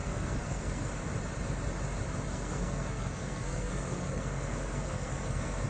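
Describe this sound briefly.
Diesel-electric locomotive engine of a Thai Alsthom (ALS) locomotive idling steadily at the head of a standing train.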